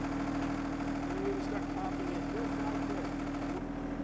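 John Deere 1025R compact tractor's three-cylinder diesel engine running with a steady, unchanging hum.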